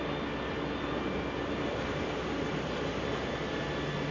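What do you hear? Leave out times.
Scania OSC11 G01 11-litre six-cylinder turbo CNG engine of a Scania L113CRB bus heard from inside the cabin while the bus is driving, mixed with road noise. The engine's tone shifts a few times.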